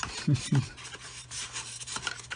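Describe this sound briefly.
Polystyrene foam packing insert and cardboard box being handled and worked loose by hand: irregular scraping and creaking of foam against card.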